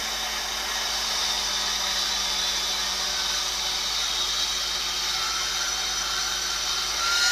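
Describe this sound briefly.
Small Plessey aircraft DC squirrel-cage blower motor (rated 27.5 V, 11,200 RPM) running fast on 24 volts: a loud, steady high-pitched whine and rush of air, like a jet engine.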